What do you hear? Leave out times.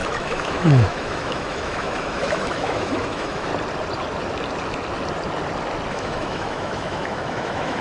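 Swollen, fast river running in high water: a steady rushing of current.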